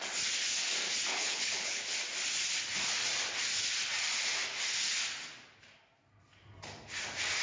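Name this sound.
hand sanding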